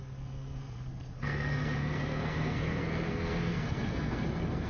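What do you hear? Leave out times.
Motorcycle ridden in traffic as heard from a helmet camera.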